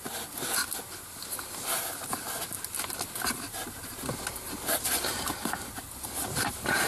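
Light clicks and rustling of hands handling and twisting the stripped ends of a car seat's wiring loom, with a sharper tap near the end.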